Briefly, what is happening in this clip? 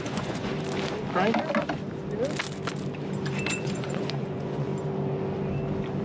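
A boat motor hums steadily.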